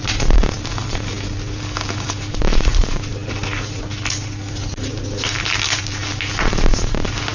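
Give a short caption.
Blocks of dyed gym chalk crushed and crumbled in bare hands.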